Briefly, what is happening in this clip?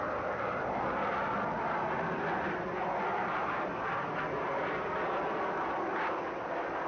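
Aircraft flying past.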